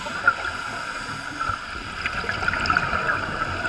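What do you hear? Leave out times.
Underwater scuba diving sound, muffled through the camera's waterproof housing: divers' regulator breathing and exhaled bubbles.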